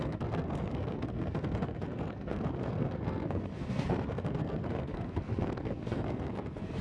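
Wind buffeting the microphone in gusts, over a steady low rumble.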